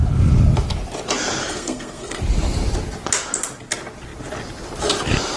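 Heavy breathing close to the microphone, coming in a few bouts, with sharp plastic clicks as a power supply cable connector's small latch is worked loose inside a desktop PC case.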